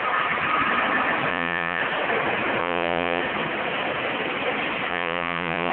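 Steady drone of a distant firefighting aircraft's engines with a faint whine, growing a little louder about a second in.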